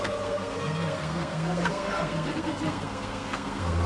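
A low voice speaking indistinctly over a steady low drone, with a few faint clicks and a brief louder low sound near the end.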